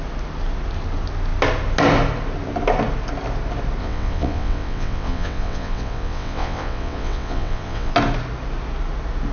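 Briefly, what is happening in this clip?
Handling noise as an HDMI cable is plugged in: the cable and its plastic connectors knock and click against a wooden tabletop and the devices in scattered sharp taps, with a steady low hum underneath.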